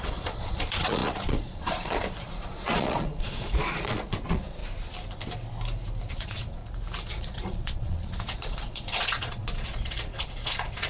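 Hands handling a cardboard card box and a bundle of cards sealed in black plastic wrap: the wrap crinkles and rustles, with scattered small clicks and one sharper knock about one and a half seconds in.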